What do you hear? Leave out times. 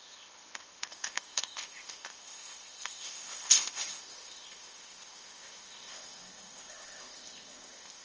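A steady, high-pitched drone of insects.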